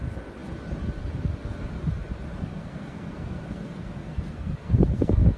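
Wind buffeting the microphone: an uneven low rumble that gusts much louder about four and a half seconds in.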